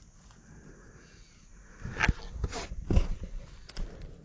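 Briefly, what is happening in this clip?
A few thumps and rustles close to the microphone as the long gun is handled.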